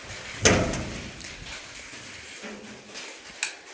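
A wooden door thudding as it is pushed open, a single loud knock about two-thirds of a second in that dies away over half a second, with a couple of light clicks near the end.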